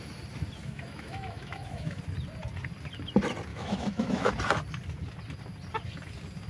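Chickens clucking softly in short calls. About halfway through there is a spell of scraping and rustling as dry feed is scooped into a plastic bucket.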